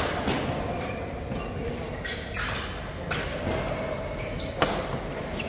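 Badminton rally: several sharp racket strikes on the shuttlecock, a second or more apart, echoing in a large hall.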